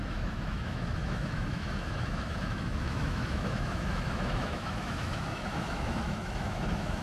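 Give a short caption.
John Deere 9400 combine harvesting corn: its diesel engine and threshing machinery run steadily, with a wavering high whine over the noise, as it passes close by.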